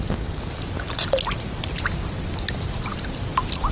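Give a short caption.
Shallow swamp water splashing and dripping as white ibises wade and probe with their bills.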